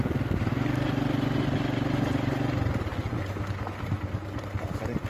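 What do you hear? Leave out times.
Motorcycle engine running while riding.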